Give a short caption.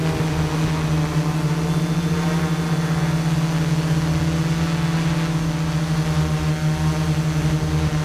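Quadcopter's electric motors and propellers running, heard from the camera mounted on the craft: a steady drone whose higher tones waver in pitch as the motors adjust while it descends.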